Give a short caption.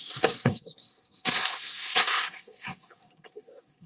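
Gloved hands handling and opening a box of trading-card packs: sharp clicks of cardboard and packaging, with bursts of crinkling plastic wrap and foil packs.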